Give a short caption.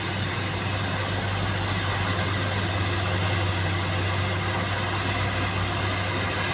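Diesel engines of dump trucks and a road roller running steadily with a constant low hum.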